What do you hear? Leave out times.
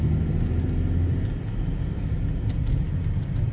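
Car engine and road noise heard from inside the cabin while driving slowly: a steady low rumble that swells a little a few times.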